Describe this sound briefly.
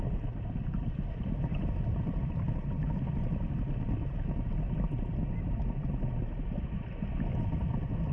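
Steady low rumble of water noise picked up by an underwater camera.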